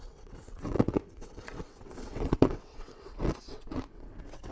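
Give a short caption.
Freezer frost being bitten and chewed close to the microphone.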